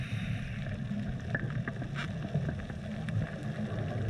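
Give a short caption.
Underwater ambience, a steady low rumble.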